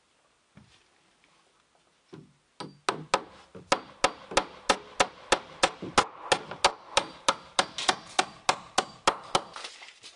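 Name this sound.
hammer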